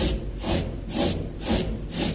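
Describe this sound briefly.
Small wire brush scrubbing rust off steel: three slow, heavy strokes on the rusted knife blade.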